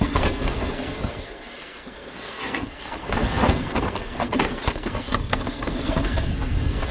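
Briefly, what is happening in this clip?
Full-suspension mountain bike descending a dirt and rock trail: tyres rolling and crunching over dirt and stones, with frequent rattles and knocks from the bike over rough ground and a low rumble of wind on the microphone.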